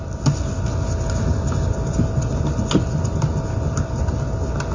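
A few faint clicks and taps of the plastic parts of an iRobot Braava jet M6 robot mop being handled during reassembly, the clearest about three seconds in, over a low steady hum.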